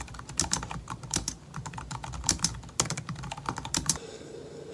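Typing on a small round-keyed keyboard: quick, irregular key clicks that stop about four seconds in.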